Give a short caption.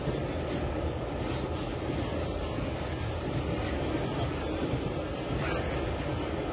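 Train carriage running along the rails: a steady rumble with a few faint clicks.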